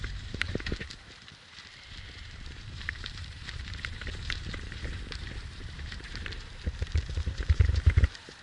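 Gravel crunching with scattered, irregular crackles under someone moving along a gravel path. Wind rumbles on the microphone throughout and is heaviest about seven and a half seconds in.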